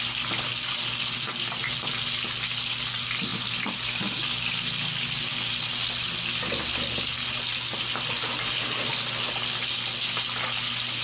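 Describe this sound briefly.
Salmon head pieces pan-frying in oil with a steady sizzle and light crackling.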